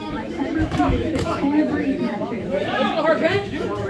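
Indistinct chatter of several overlapping voices, with a few short knocks about a second in.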